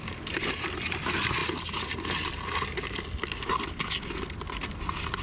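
Red rock crabs fighting in a bucket, their shells and claws scraping and clicking against each other and the bucket's sides in a dense crackle of small scratches and ticks, over a steady low rumble.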